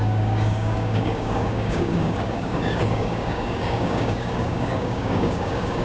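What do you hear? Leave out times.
JR Kyushu 815 series electric train running.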